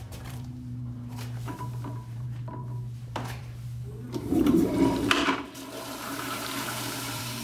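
Vortens Vienna Flux commercial toilet flushed by its chrome flushometer valve. A loud rush of water comes about four and a half seconds in, then a steady hiss of water washing through the bowl, tailing off near the end.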